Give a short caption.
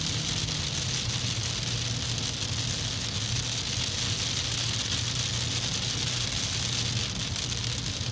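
Steady in-car road noise of a car at motorway speed in rain: a low engine hum under a constant hiss of tyres on the wet road and rain and spray on the windscreen.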